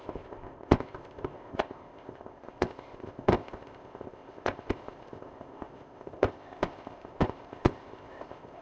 New Year celebration. Fireworks, people shouting. Some talks near microphone.
January 2008